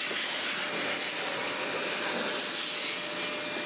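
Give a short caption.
Worx 20V cordless wet and dry vac running in blower mode, blowing debris out of a door threshold groove: a steady motor whine over loud rushing air.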